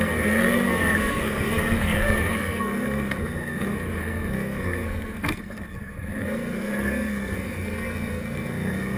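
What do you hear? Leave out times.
Can-Am Renegade 800 XXC ATV's V-twin engine under way off-road, its revs rising and falling over and over as the throttle is worked.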